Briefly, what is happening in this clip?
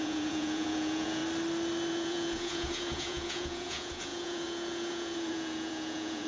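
Hoover Celebrity S3201 QS canister vacuum cleaner switched on at high speed.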